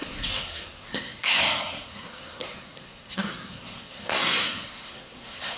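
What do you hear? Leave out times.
A string of sharp knocks and thuds echoing around a large indoor hall.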